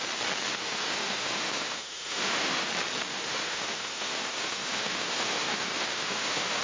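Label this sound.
drone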